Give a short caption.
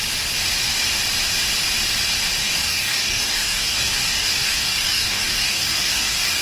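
Tall, thin waterfall falling down a cliff face and splashing: a steady high hiss of falling water and spray.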